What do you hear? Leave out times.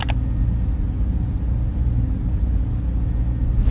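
A steady low rumbling drone, with a few sharp clicks.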